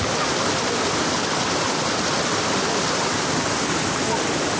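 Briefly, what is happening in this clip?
Steady rushing hiss of water.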